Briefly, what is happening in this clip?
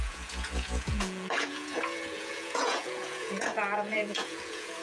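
Steel slotted spoon stirring and scraping chopped shallots, green chillies and dried red chillies frying in oil in a kadai, with irregular scrapes and taps of the spoon on the pan over a steady sizzle.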